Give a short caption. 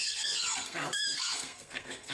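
Squeaky toy being chewed by a fox terrier puppy, squeaking over and over in quick runs of short squeaks that rise and fall in pitch.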